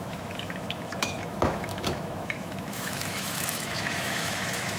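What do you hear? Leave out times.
Potato and carrot chunks frying in hot cooking oil in a pan: a steady crackling sizzle with small pops.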